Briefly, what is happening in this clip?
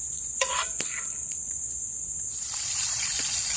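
Steady high insect drone with scattered clicks and clinks of cooking gear being handled.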